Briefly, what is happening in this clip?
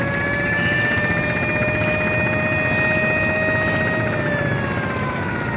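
A long horn blast, likely from a river passenger launch, with several tones sounding together.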